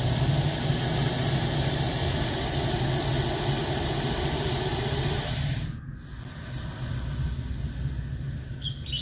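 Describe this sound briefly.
Russell's viper hissing.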